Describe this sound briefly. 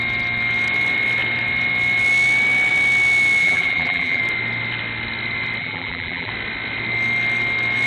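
Electric motor and propeller of an XK DHC-2 A600 RC plane in flight, heard from a camera on the plane: a loud whine in heavy wind noise.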